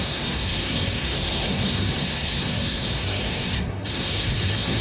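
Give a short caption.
TIG (gas tungsten arc) welding arc on a 316 stainless steel tube.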